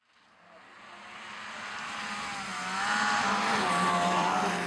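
Racing snowmobile's two-stroke engine revving hard as the sled comes on, growing steadily louder to a peak about three to four seconds in, its pitch dipping and climbing with the throttle.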